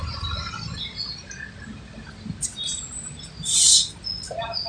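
Birds chirping in short scattered calls over a low rumble, with one short loud hiss about four seconds in.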